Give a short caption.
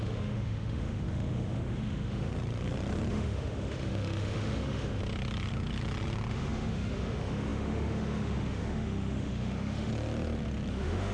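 ATV engine running under load on a climb, its pitch rising and falling as the throttle is worked.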